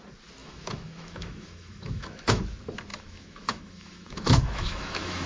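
A door to the outside being unlatched and opened, with a few clicks and knocks and a heavy thump about four seconds in. After it a steady hum and hiss from outdoors come in.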